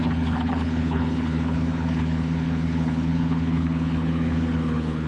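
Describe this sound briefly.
Ventrac 4500Z compact tractor's engine running steadily under load as its front bucket works through river rock, with scattered clacks of stones knocking together.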